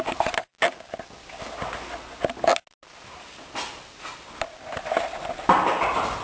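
Irregular scuffs, knocks and rustles, as people clamber and handle gear in a rocky cave passage. The sound cuts out to silence twice, briefly, in the first half.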